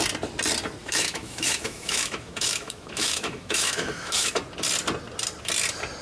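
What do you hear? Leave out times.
Socket ratchet clicking in quick runs of strokes, pausing between runs, as the 21 mm caliper bracket bolts are worked loose.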